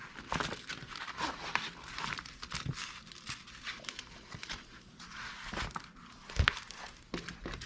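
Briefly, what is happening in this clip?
A diamond painting canvas covered in clear plastic film crinkling and rustling as it is handled, flattened and lifted, in irregular small crackles.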